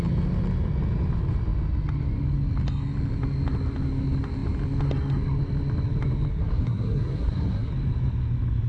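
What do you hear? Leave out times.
Triumph Street Triple's inline three-cylinder engine heard from on board while riding, its revs rising and falling again and again as it accelerates out of corners and eases off into them.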